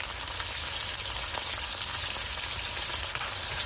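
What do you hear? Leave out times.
Sliced onion and green and red bell peppers sizzling in avocado oil in a nonstick frying pan, stirred now and then with a silicone spoon.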